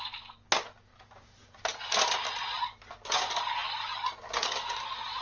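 DX Rolling Vistamp toy being worked: a sharp plastic click about a second in, then several second-long stretches of rattling and jangling.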